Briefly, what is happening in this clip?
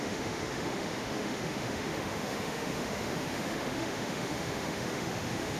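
Fast mountain river rushing over a boulder-strewn bed in white-water rapids, a steady, even rush of water.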